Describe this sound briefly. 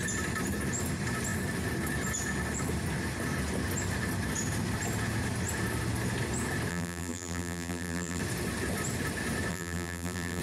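Outdoor ambience during a thunderstorm.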